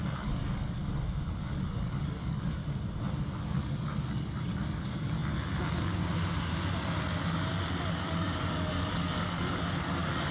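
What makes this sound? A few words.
quad engine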